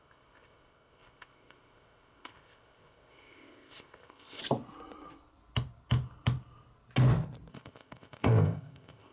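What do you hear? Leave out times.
Hole punch being struck to cut a small washer out.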